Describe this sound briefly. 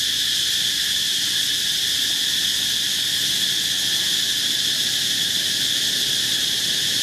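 Loud, steady chorus of insects: an unbroken high-pitched buzz that holds the same pitch and level throughout.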